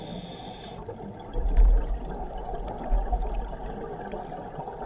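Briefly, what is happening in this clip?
Scuba diver breathing through a regulator, heard underwater: three slow breaths, each a low bubbling rush of exhaled bubbles and a short hiss of the inhale, over a steady muffled water rush.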